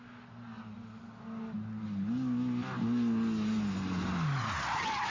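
Rally car engine running hard as it approaches, its pitch climbing, dipping briefly about two and a half seconds in, then falling away as the driver lifts off. A loud burst of skidding noise follows near the end, with a sharp crack right at the close.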